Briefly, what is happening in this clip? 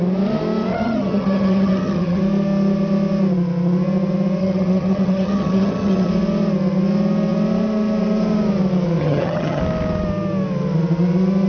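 FPV racing quadcopter's brushless motors and propellers whining, heard from the camera on the quad. The pitch rises and falls with the throttle.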